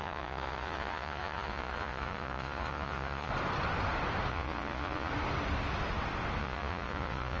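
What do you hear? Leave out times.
Jet engines of a landing Boeing 777-200LR airliner: a steady, loud rumbling noise that slowly fades as the aircraft touches down and rolls out along the runway.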